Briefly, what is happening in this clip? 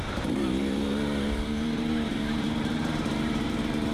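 Onboard sound of a hard-enduro motorcycle engine being revved up and let off again and again, its pitch climbing and dropping with each throttle opening.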